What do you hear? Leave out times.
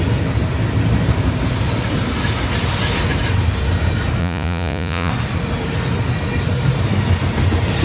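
Double-stack container train of loaded well cars rolling past: a steady rumble and clatter of steel wheels on rail.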